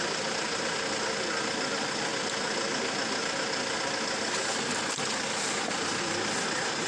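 Steady mechanical hum with a few faint, sharp clicks in the last few seconds.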